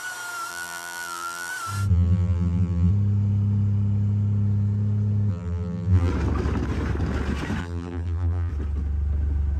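A power tool cutting metal for about two seconds, a loud hiss with a wavering high whine. It then gives way to the engine of a John Deere Gator utility vehicle running steadily while driving, which turns rougher and noisier about five and a half seconds in.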